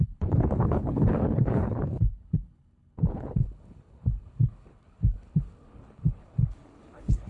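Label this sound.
heartbeat effect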